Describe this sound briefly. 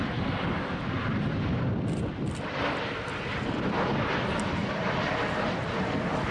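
Jet airliner engines, a loud, steady rushing noise as the plane flies low overhead.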